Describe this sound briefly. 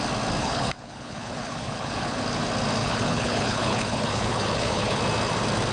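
Outdoor central air-conditioner condensing unit running: a steady whoosh from the top-mounted condenser fan over a low, steady hum.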